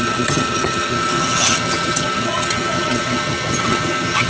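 Steady electrical hum, with two sharp clicks about half a second in, a third of a second apart.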